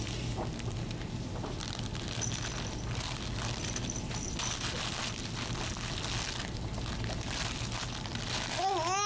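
Soft fabric baby blocks being handled and shaken, making irregular rustling and crinkling. About eight and a half seconds in, a baby lets out a loud, wavering squeal lasting about a second.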